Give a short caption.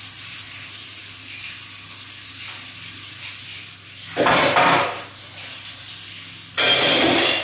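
Dishes being washed by hand at a kitchen sink: several short loud bursts of clattering dishes and water, with quieter handling between and a low steady hum underneath.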